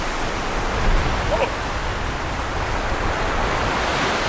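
Steady surf washing up on a sandy beach, with some wind noise on the microphone.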